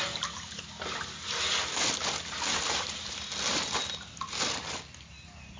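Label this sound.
water stirring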